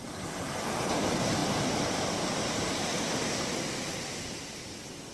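Sea surf: a wave rushes in, swelling about half a second in and washing away again near the end.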